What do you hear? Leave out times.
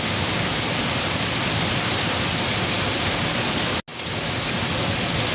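Steady rain falling with a dense, even hiss.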